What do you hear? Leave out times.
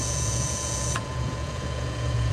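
13x40 manual metal lathe running under power while turning a taper on a 304 stainless steel handle between centres. It gives a steady machine hum with a few fixed whining tones.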